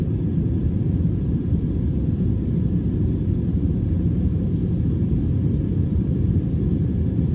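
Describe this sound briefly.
Steady low rumble of a jet airliner's engines and airflow heard inside the passenger cabin.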